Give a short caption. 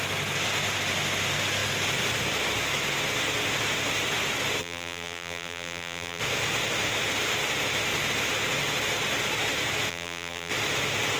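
Borewell drilling rig running.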